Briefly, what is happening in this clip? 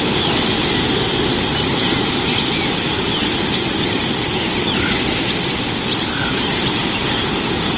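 Natural outdoor ambience: a steady high-pitched insect drone over a constant low hiss.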